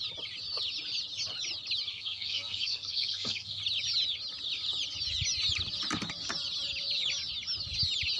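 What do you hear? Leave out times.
A large flock of young country chickens peeping all together: a dense, continuous mass of high, short falling chirps.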